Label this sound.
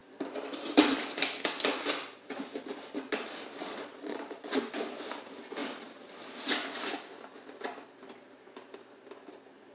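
dog chewing cardboard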